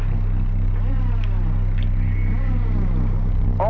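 A loud, steady low hum with faint sweeping tones over it.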